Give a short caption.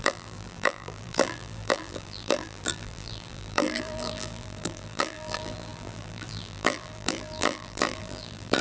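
A meat cleaver striking a whole raw chicken on a round wooden chopping block.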